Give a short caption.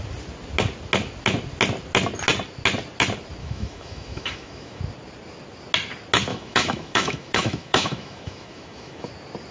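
Hand hammer striking at the joint of a branch and a log, as if nailing them together.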